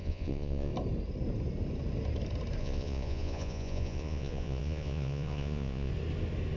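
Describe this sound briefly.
City street noise with passing traffic and a low rumble of wind on the microphone.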